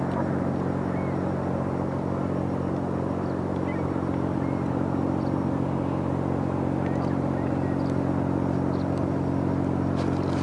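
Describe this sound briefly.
The lake freighter Tecumseh's engines running as it passes.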